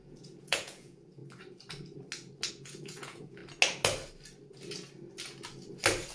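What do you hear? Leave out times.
Plastic toy train carriages and track cracking and crunching under stiletto heels: irregular sharp snaps and crunches.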